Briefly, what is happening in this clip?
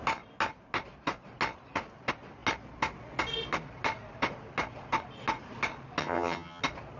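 Hand hammer blows on a red-hot steel bar lying on a block anvil, forging out the bar's point.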